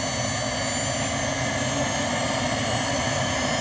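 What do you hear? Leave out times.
Bell 206B-3 JetRanger III helicopter's Allison 250 turboshaft engine being started. A whine climbs in pitch and grows louder.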